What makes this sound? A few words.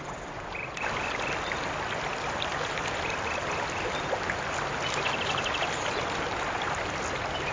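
stream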